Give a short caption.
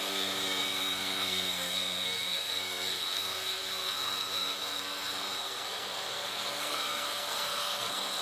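Makita 36-volt cordless track saw cutting through 3/4-inch plywood along its guide rail at full blade depth.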